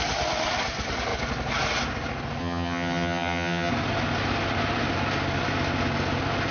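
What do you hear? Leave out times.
Engine-driven mobile circular sawmill ripping a weru log lengthwise. The engine runs steadily under load while the blade cuts. The cutting noise dips briefly several times as the log is pushed through and repositioned.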